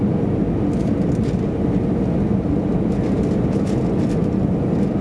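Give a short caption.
Airbus A320 cabin noise on final approach: a steady rush of engines and airflow heard from inside the cabin.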